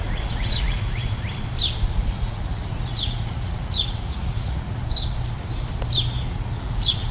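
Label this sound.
bird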